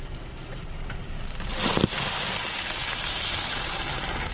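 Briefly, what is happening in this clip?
A car tyre rolling slowly over food on asphalt and crushing it: puffed rice cakes and a packaged food bag crunching and crackling.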